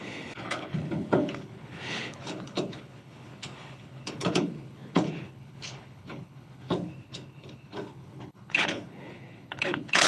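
Scattered metal clicks and knocks as a steel tractor side brush guard panel is handled and its bolts fitted and worked with a wrench, with some soft rustling in between.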